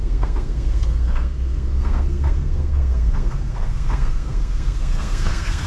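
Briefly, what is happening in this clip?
Ford car driving, heard from inside the cabin: a steady low engine and road rumble with frequent small rattles and clicks.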